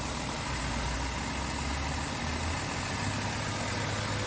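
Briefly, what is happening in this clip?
Scania S tractor unit's diesel engine idling steadily with a low, even throb.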